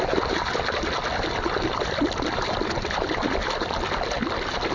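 Shallow water splashing and trickling close by as a hand moves through it, a busy steady patter of small splashes.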